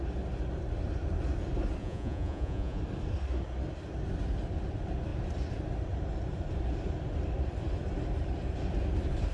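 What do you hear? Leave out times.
New York City subway car running at speed on elevated track, heard from inside the car: a steady rumble of wheels on rails and running gear.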